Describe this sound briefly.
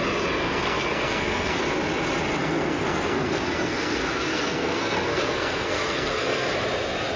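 British Airways Boeing 777's twin jet engines as the airliner passes low overhead on final approach.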